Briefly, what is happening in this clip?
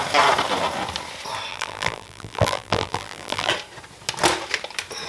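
Hand-cranked plastic salad spinner turned by hand, its basket and gearing whirring in a rhythmic, pitched rattle as it spins water off freshly washed greens.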